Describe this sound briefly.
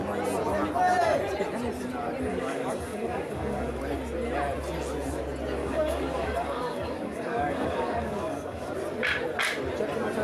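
Overlapping voices of a crowd chattering.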